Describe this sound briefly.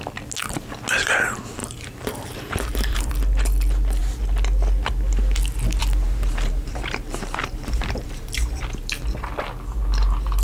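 Close-miked chewing and mouth sounds of someone eating cilantro rice and chicken fajitas.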